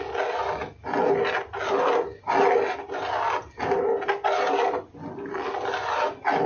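Steel ladle stirring and scraping through thin moong dal batter in a steel kadhai, in repeated strokes about a second apart, to break up lumps, over a steady low hum.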